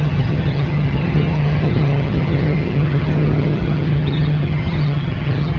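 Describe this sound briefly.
Steady low rumble of background noise, with a few faint short high tones now and then.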